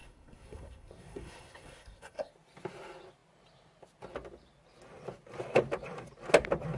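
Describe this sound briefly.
Irregular sharp metallic clicks and knocks of hand tools and a small bolt as a throttle cable is fastened to the top of a car's accelerator pedal, several of them loud.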